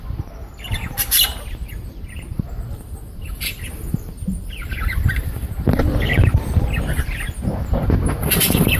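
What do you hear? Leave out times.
Aviary birds, budgerigars among them, chirping and chattering in short bursts, over a low rumble with a few dull thumps.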